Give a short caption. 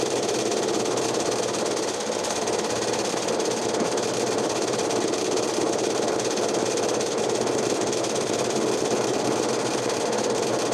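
Sewing machine stitching embroidery at speed, in stop-and-start runs.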